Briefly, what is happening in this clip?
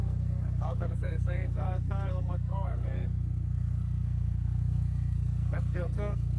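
Chevy Ecotec four-cylinder engine idling steadily in an open tube-frame car, a low, even hum from its short side-exit muffler, with voices chatting over it.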